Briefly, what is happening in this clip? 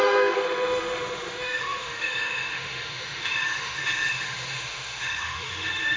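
Steam locomotive whistle blown in two long blasts, each sliding up in pitch as it opens.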